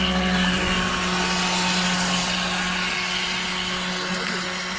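Motor and propeller of a radio-controlled model coast guard patrol boat running, a steady whine that slowly fades.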